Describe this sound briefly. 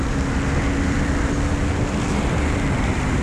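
KTM Duke 390's single-cylinder engine running at road speed under heavy wind rush on the microphone.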